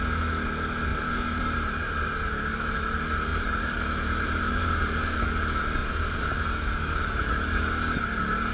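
ATV engine running steadily in low range as the four-wheeler climbs a steep dirt trail, with a steady high whine over the low engine drone.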